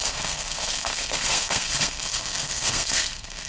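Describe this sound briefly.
Plastic bubble wrap crinkling and rustling as a small vinyl figure is unwrapped.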